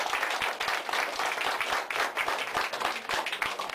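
A small crowd applauding, many hands clapping at once, the applause dying away right at the end.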